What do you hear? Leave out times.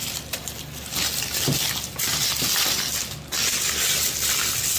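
Plastic packaging crinkling and rustling as items are handled and unwrapped by hand.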